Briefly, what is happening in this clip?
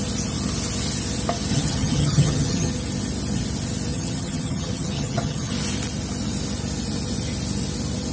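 Cauliflower and scrambled egg sizzling steadily in a hot non-stick frying pan while a spatula scoops them out, with a few sharp knocks and scrapes of the spatula against the pan.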